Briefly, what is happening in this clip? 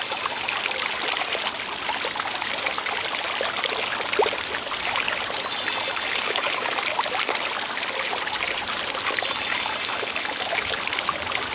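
Steady running, trickling water.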